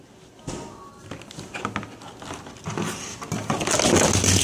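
Crinkling and rustling of trading-card packaging being handled, growing louder about four seconds in.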